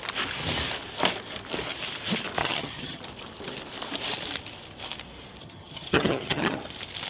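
Cardboard box and packing rustling and scraping as a portable fridge is lifted out of it, with irregular handling knocks; two louder thumps near the end as the fridge is set down on a wooden cart.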